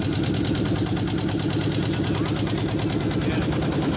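A motor engine running steadily with an even, rapid pulsing.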